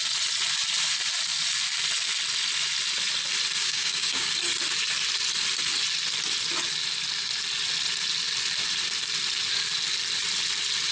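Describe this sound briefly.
Minced garlic sizzling in olive oil in a frying pan. The sizzle slowly dies down.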